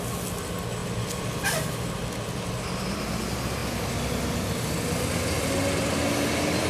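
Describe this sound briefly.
Road traffic passing at a busy intersection: a steady rumble of vehicles.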